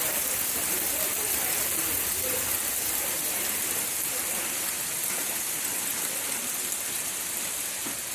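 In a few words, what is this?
rain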